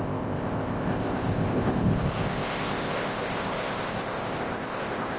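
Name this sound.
floodwater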